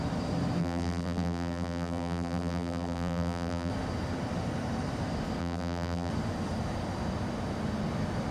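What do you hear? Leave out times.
Steady low rumble of outdoor background noise.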